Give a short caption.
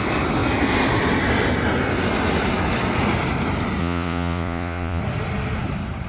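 Jet engine noise from an Embraer ERJ-145's two rear-mounted Rolls-Royce AE 3007 turbofans as the regional jet comes in to land.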